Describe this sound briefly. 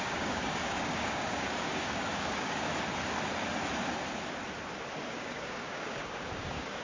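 River water rushing over rocky rapids, a steady roar of white water.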